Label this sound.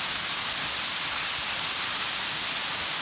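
waterfall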